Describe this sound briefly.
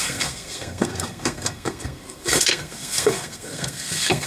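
Scattered light clicks and knocks of a hand and tools working among engine-bay parts.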